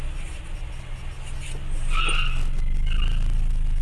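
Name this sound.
car interior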